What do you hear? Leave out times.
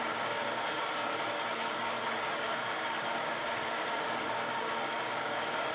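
Vertical milling machine running with a one-inch end mill plunging slowly into a brazed cast iron lever, cutting a slot.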